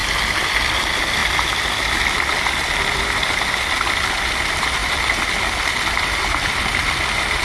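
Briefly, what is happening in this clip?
A steady, even rush of running water.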